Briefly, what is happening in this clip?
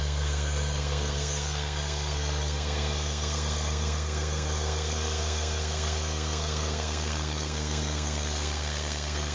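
Fiat 480 tractor's three-cylinder diesel engine running steadily under load as it drags a disc harrow through soil.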